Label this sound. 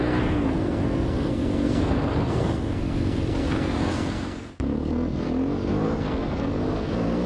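motorcycle engine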